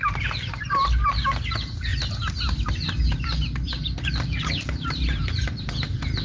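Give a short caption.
Young chickens clucking and calling while they peck grain from a pan, with many quick taps and pecks throughout, over a low steady rumble.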